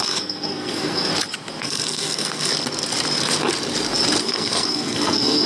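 Plastic shipping bags and box liner crinkling and crackling as water-filled livestock bags are handled and lifted out of the box, with a steady high-pitched trill in the background.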